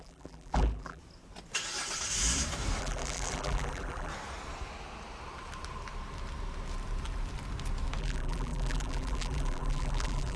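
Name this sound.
car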